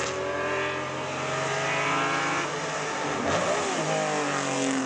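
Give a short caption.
Vintage Ferrari racing car engines running hard on track, the pitch climbing and dropping again and again with throttle and gear changes.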